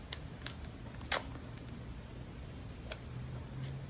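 A few light clicks and taps from metal tweezers and a paper sticker sheet being handled on a planner page, the sharpest about a second in.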